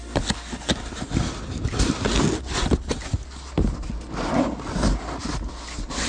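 Cardboard shipping box being handled and its lid flaps folded and pressed shut by hand: cardboard scraping and rustling with a series of sharp taps and knocks.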